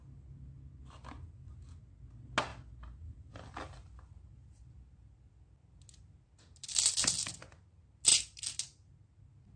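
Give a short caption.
Glass marbles rolling down a carved wooden slope, clacking against each other and the pine track.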